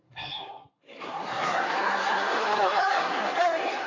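Audience laughing loudly, starting about a second in after a brief spoken line and carrying on.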